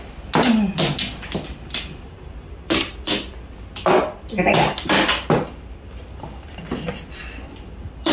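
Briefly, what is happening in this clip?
Mahjong tiles clacking as players draw, set down and discard them on a felt-covered table.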